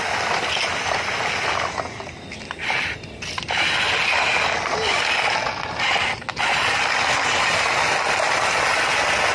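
Remote-control toy dump truck driving on concrete: its small electric motor and plastic gears whirring steadily, cutting out briefly twice.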